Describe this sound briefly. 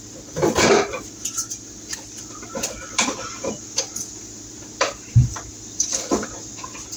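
Irregular clicks and snaps of a hand tool working 12/2 Romex wires at a plastic electrical box, scattered unevenly, with a few louder snaps.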